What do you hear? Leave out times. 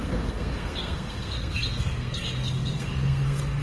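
Outdoor parking-lot ambience.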